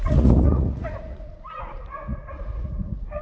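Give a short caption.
A pack of beagles baying on a swamp rabbit's trail, in full cry.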